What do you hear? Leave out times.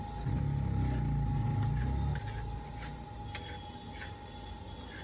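A flat metal scraper scraping and tapping against a large iron kadhai of reducing milk, with many short scrapes and clicks, as the cream layers are pushed up the pan's sides for lachha rabri.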